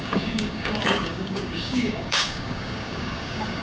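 A person drinking from a plastic water bottle: quiet gulps and a few soft clicks, the sharpest a little over two seconds in.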